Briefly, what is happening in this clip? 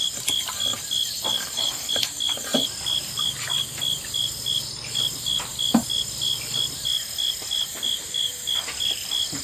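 Crickets chirping steadily in an even, pulsing rhythm, with scattered clicks and knocks of kitchen pots and utensils.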